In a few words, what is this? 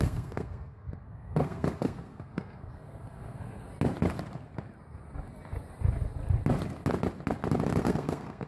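fireworks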